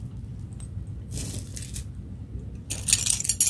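Metal costume-jewelry chains and beads jingling and clinking as a necklace is handled, starting about two and a half seconds in, after faint rustling.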